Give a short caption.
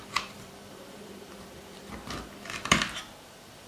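Kitchen scissors cutting into a peach around its stone: a series of sharp snips and crunches.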